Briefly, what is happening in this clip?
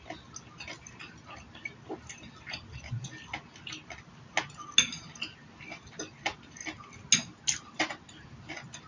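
A person eating stir-fried instant noodles with chopsticks: soft chewing with irregular, sharp mouth clicks and smacks, a few louder than the rest.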